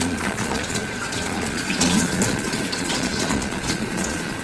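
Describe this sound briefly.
Kitchen tap running into a basin of water while bunches of malunggay (moringa) and other leafy greens are rinsed under the stream by hand, with steady splashing and small drips.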